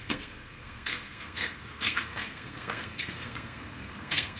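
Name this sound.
scissors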